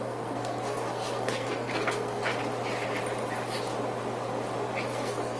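Latex twisting balloon rubbing and squeaking against the fingers as it is tied off, in short, irregular squeaks.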